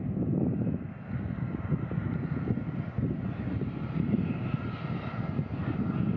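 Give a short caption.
Twin-engine jet airliner's engines at takeoff thrust during the takeoff roll: a steady deep rumble.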